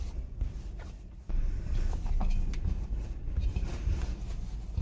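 Hands kneading maize-flour dough mixed with chopped fenugreek in a steel plate: soft pressing and rubbing, with a few light knocks against the metal.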